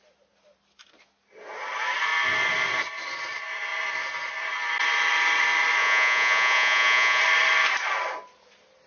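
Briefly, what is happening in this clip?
Mini milling machine's spindle motor running steadily with a 4.2 mm drill bit cutting a tapping hole for a 5 mm thread in a lathe carriage.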